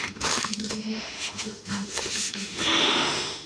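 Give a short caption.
Paper pages of a notepad rustling and crinkling as they are flipped and handled, in a few soft, uneven bursts.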